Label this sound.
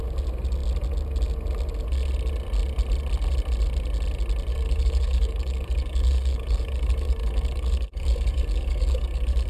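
wind noise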